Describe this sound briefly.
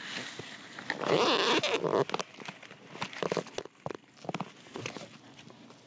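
A cat clawing and rubbing at a carpet-covered scratching post dusted with catnip: irregular scratching, rustling and clicks.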